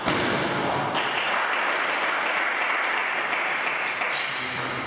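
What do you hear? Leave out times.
Table tennis rallies: the celluloid ball clicking rapidly back and forth off rubber paddles and the table, in two long exchanges.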